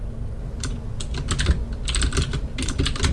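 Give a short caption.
Typing on a computer keyboard.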